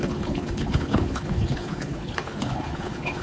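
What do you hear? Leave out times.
Small waves lapping faintly, over a steady low hum from an electric trolling motor pushing a dugout canoe.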